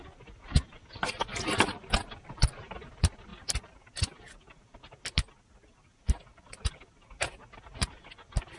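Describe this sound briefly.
Flint being pressure flaked with a moose antler tool: sharp clicks as small flakes snap off the edge of a square flint axe.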